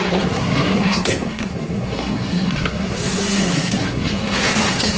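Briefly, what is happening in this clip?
Sheets of paper rustling as pages are handled.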